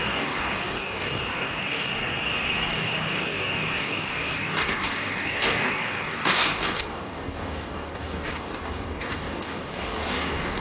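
Small electric motor and coaxial rotor blades of a homemade mini RC helicopter whirring with a steady high whine, then several sharp knocks about four and a half to six and a half seconds in, after which the whine stops.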